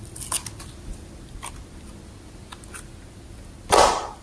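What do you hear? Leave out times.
Handling of plastic slime containers with slime being pressed out of them: a few sharp plastic clicks and snaps.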